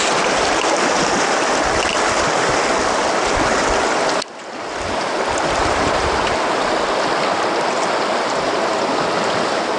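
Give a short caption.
River water rushing in a shallow riffle, slowly easing as the current calms.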